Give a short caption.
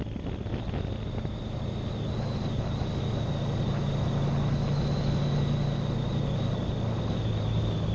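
Motorcycle engine running at a steady cruise under a rush of wind noise.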